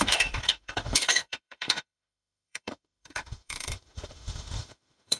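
Hand wrench clinking and clattering on the top mount nut of a front shock absorber as it is tightened, in irregular bursts with a short pause about two seconds in.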